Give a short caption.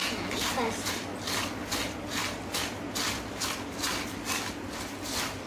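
Puffed rice being mixed and turned by hand in a steel bowl.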